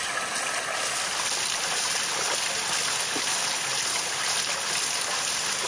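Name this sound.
running water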